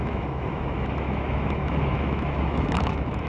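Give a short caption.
Steady engine and road noise from a moving vehicle on a wet road.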